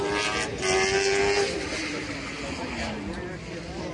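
Race car engine holding a steady pitch for about the first two seconds, then dropping in pitch as it winds down.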